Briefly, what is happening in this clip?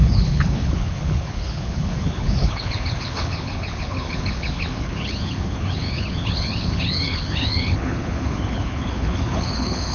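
Outdoor ambience of birds chirping and singing.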